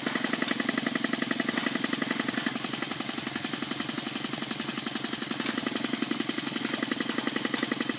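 Small home-built wobbler (oscillating-cylinder) engine running on compressed air at about 5 psi: a rapid, even chuffing of exhaust air with each stroke, holding a steady speed. It is running smoothly.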